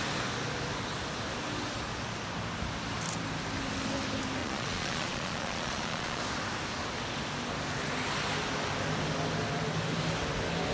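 Distant propeller aircraft droning low over a steady outdoor hiss, the drone growing a little stronger near the end. A faint, high, steady insect trill runs underneath.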